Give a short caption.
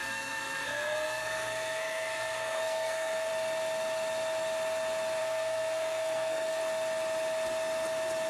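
Turbocharger of a homemade gas turbine jet engine spinning with a steady high-pitched whine made of several tones.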